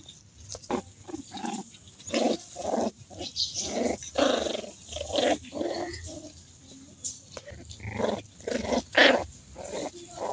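Dogs play-fighting: a string of short, irregular growls and yaps in quick succession, the loudest about eight and a half seconds in.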